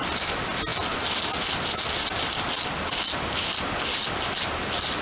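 Toothbrush bristles scrubbing a small miniature heater model wet with soapy water, in short quick strokes about two or three a second.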